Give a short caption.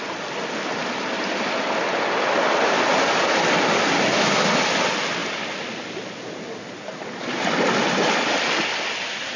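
Sea waves washing onto the beach.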